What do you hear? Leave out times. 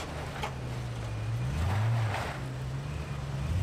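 Toyota LandCruiser 200 Series petrol V8 engine working under load as it climbs a rock ledge off-road. The revs rise and fall again and again as the throttle is fed on and eased off.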